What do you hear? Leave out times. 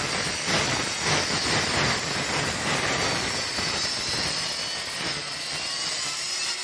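Makita handheld electric masonry saw cutting into cement pavement, running steadily under load with a harsh grinding whine.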